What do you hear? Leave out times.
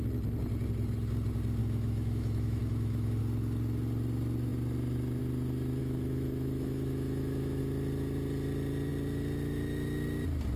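A vehicle engine running under steady load.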